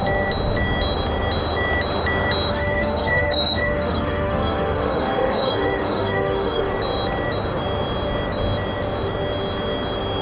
Chernobyl nuclear plant, Ukraine - Monster rumor
The rumor just in front of Lénine reactor.
zoom h4, shoeps RTF
16 May 2008